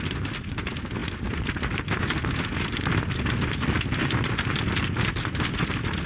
Berlin-Tempelhof, Deutschland - barrier tape fluttering in wind
barrier tape marks a sanctuary for birds and other animals living on the ground. tape fluttering in cold north wind.
(SD702, Audio Technica BP4025)
1 April 2013, 15:20